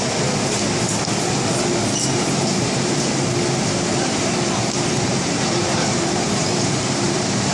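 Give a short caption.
Steady hum of a stationary MTR M-Train at an underground platform with its doors open, mixed with the chatter and footsteps of passengers getting on and off.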